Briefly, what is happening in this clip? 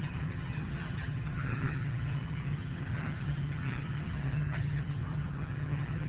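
Supermarket ambience: a steady low rumble, with faint background voices and occasional small clatters.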